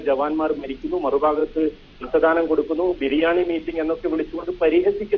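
Speech only: a voice talking steadily in Malayalam, with a short pause about one and a half seconds in.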